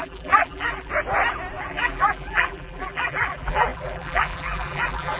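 A team of sled dogs barking and yipping, many short overlapping calls, thinning out about halfway through.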